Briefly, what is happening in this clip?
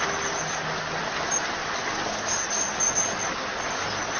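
Steady rain falling.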